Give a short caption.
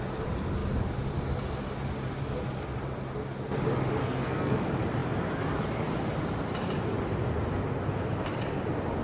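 Crickets chirping in a steady high-pitched chorus over the low hum of a road vehicle's engine.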